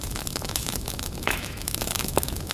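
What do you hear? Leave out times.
Crackling fire: a steady scatter of irregular pops and snaps over a low hiss, with a few sharper pops.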